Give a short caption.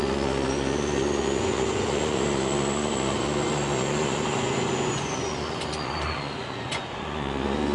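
Peterbilt 389 semi-truck's diesel engine pulling under throttle with a high turbo whistle over road noise.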